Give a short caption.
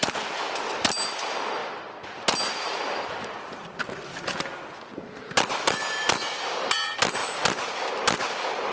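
Gunfire in fast strings of shots, first from a rifle.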